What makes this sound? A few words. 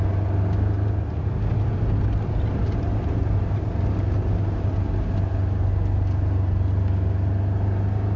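utility vehicle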